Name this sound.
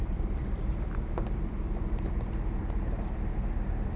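SUV engine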